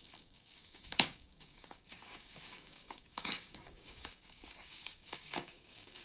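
Plastic bubble wrap crinkling and crackling in the hands as the tape wrapped around it is picked off, with irregular sharp crackles, two of them louder, about a second and three and a half seconds in.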